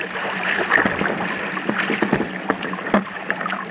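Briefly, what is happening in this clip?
Water rushing and splashing against a windsurf board under sail, heard close up from the rig, with frequent sharp knocks and spray hits.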